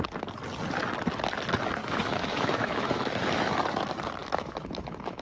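A sled sliding fast over crusted snow and sleet: a steady, gritty scraping hiss full of small crackles. It starts abruptly just after the beginning and eases off at the end.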